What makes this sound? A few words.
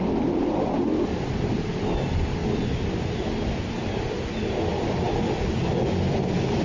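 wind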